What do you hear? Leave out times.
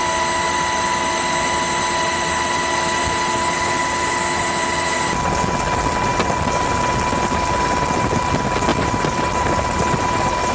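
Helicopter engine and rotor noise heard from inside the cabin.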